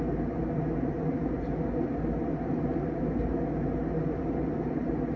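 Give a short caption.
Steady cabin noise inside an Airbus A321 in flight: the even drone of the jet engines and rushing airflow around the fuselage, with a few faint steady tones running through it.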